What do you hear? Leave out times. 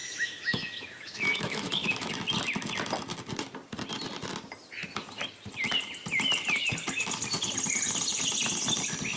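Marble rolling pin crushing mixed nuts on a wooden cutting board.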